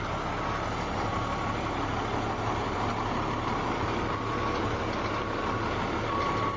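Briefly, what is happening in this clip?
Cummins L10 inline-six diesel engine of a 1988 International F2574 mixer truck running.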